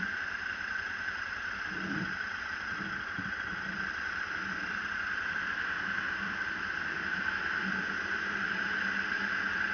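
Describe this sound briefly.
Kawasaki Ninja 300's parallel-twin engine idling steadily while the motorcycle stands still.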